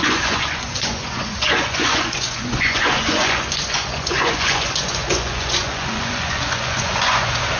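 Water splashing and dripping while a wet cat is held over a bucket and bathed by hand, with a few short cries from the cat.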